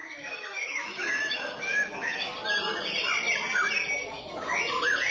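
White-rumped shamas (murai batu) singing from their cages, several birds at once: a dense, overlapping run of short whistles and gliding notes.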